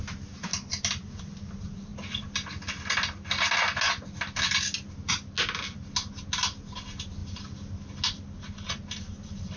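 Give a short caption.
Fingers picking at and peeling a sticker off a motorcycle's plastic windshield: scattered light clicks, ticks and scratches.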